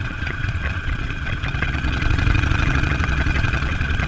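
Harley-Davidson motorcycle's V-twin engine running at a steady, fast low pulse while the bike rides along a gravel road.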